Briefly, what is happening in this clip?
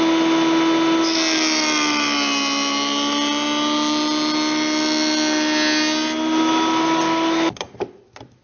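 Benchtop jointer running and planing the edge of a wooden chair-seat board.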